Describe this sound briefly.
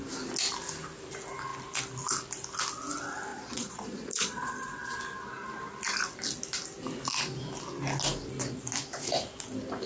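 A person eating with hands close to the microphone: naan torn and chewed with butter chicken, and crunchy bites of raw onion, heard as irregular crunches, bites and mouth clicks.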